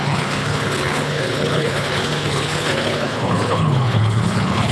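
Several demolition derby cars' V8 engines running together, with one engine revving around three and a half seconds in, its pitch dipping and then climbing.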